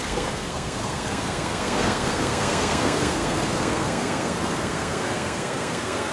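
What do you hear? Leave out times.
Recorded ocean waves: the surf swells, slowly ebbs.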